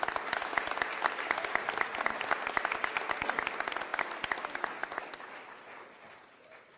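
Audience applauding, the clapping dying away over the last couple of seconds.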